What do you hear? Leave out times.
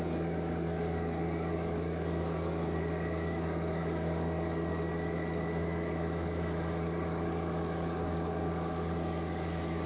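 John Deere 1025R compact tractor's three-cylinder diesel engine running at a steady, unchanging speed while the tractor drives.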